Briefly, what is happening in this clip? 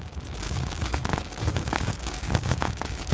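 Camera microphone jostled on a road bike ride: a steady run of crackles, rattles and clicks.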